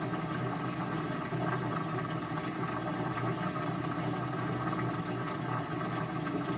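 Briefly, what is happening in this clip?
Steady mechanical whir and hum.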